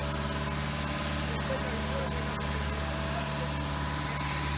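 Outrigger boat's engine running steadily at cruising speed, a constant low drone heard from on deck.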